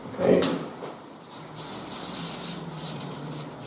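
Felt-tip marker writing on flip-chart paper, a run of short faint strokes starting about one and a half seconds in.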